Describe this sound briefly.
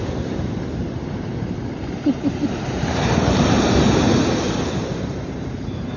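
Surf breaking on a sandy beach, with wind buffeting the microphone.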